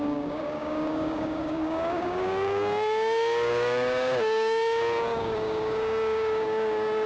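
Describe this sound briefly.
Yamaha R6 race bike's inline-four engine at high revs under full throttle.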